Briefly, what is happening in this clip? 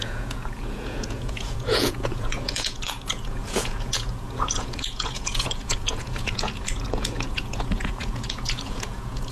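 Close-up eating of small spiced sea snails: chewing, with many short clicks as the shells are handled and the meat is picked out with a toothpick.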